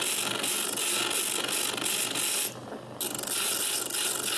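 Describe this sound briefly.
Sturm BG6007S drill-bit sharpener's small electric motor humming while a dull 6 mm twist drill is ground against its stone.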